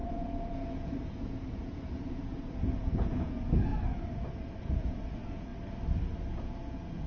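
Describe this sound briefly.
Interior running sound of a Tokyo Metro 6000 series electric train (set 6029F, Hitachi two-level VVVF inverter) slowing into a station: a steady electric whine from the inverter and traction motors over the rumble of the wheels.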